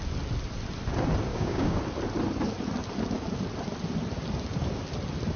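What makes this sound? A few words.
thunder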